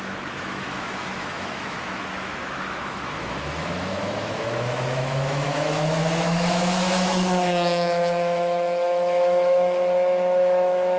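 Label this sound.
car exhaust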